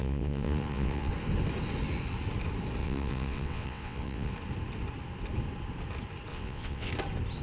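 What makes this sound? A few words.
wind noise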